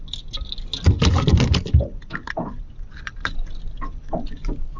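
Metal fish-stringer clips jangling, a run of quick small clicks and knocks as the stringer of crappie is handled.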